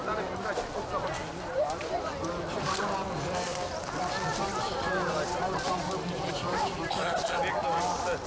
Poznan, Rusalka lake - children marathon
a children's running event. supporters and parents cheering the runners. moving towards the start line where boys run is about to begin. announcer nervously talking through a boom box. (sony d50)